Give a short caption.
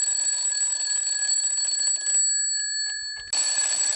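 Twin-bell mechanical alarm clock ringing: the hammer rattles rapidly against the two metal bells, giving a loud, continuous, metallic ring.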